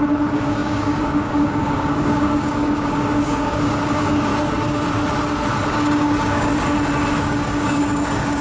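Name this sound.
diesel locomotive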